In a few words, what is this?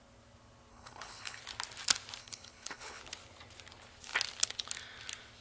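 book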